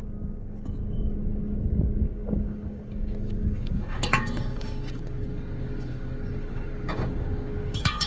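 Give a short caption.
A vehicle engine idling steadily.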